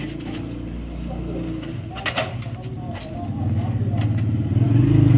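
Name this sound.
vehicle engine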